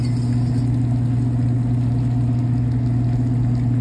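Lagos spinach and hibiscus leaves with chopped onion sizzling steadily as they stir-fry in a stainless steel pan, over a steady low hum.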